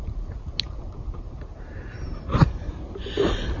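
A quiet pause with a faint low rumble of phone handling, a faint click about a second in and a short sharp sound past the middle, then a breath drawn in near the end.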